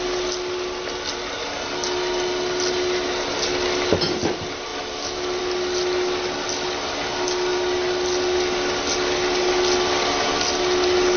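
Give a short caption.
Automatic gold panning machine running: water from its pump pours through the spray tube and splashes over the spiral pan into the tub.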